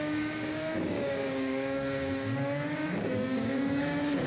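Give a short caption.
Rotary-engined drag cars running hard: the engine pitch repeatedly climbs and drops as they rev and shift, with several louder surges and quick up-and-down revving in places.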